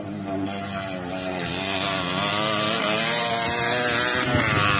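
Motorcycle engine approaching on a dirt race track, growing steadily louder, its pitch rising and falling with the throttle.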